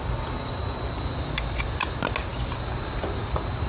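A few sharp clicks about two seconds in, from a Copenhagen wintergreen snuff tin being handled as a dip is packed, over a faint steady high-pitched chirring of insects.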